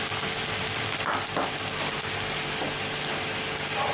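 Shallots, black pepper, cumin and just-added curry leaves sizzling steadily in hot oil in a frying pan, with a sharp knock or scrape about a second in and a smaller one just after.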